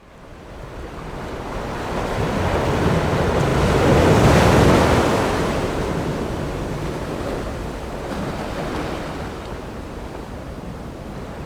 芹壁村, Beigan Township - Sound of the waves
Sound of the waves, Small port, Pat tide dock
Zoom H6 +Rode NT4